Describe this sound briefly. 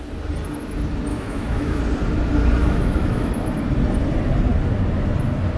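Road traffic on a city bridge: cars driving past with a steady low rumble and tyre noise, swelling as vehicles pass. A rubber-tyred Paris Métro Line 6 train runs over the viaduct above at the same time.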